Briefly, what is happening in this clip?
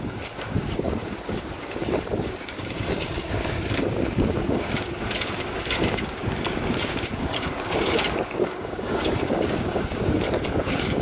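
Wind buffeting the microphone of a camera carried on a moving bicycle, with a steady rushing noise and many irregular knocks and rattles from the bike as it rides along.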